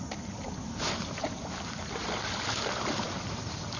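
A fishing rod being cast: a brief swish about a second in, over a steady low outdoor rumble, with a few soft clicks.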